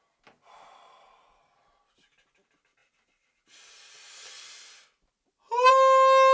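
A man draws a long, loud breath in, then belts out one loud held note of about a second and a half, its pitch dropping as it breaks off.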